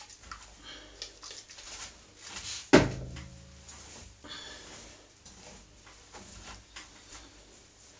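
Hands rustling and scrunching the curly hair of a wig on a mannequin head, working in curl activator, with small scattered clicks. A single sharp knock about three seconds in, the loudest sound, followed by a short low ring.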